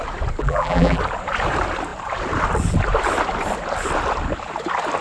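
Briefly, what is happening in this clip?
Wind buffeting the microphone over lapping shallow water.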